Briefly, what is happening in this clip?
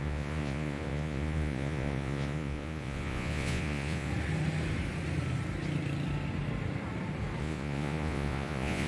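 City street traffic: a steady rumble of cars and other vehicles, with a few passing by more loudly.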